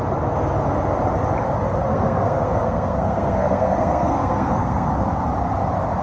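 Steady outdoor background noise, an even hiss with a low hum under it and no distinct events.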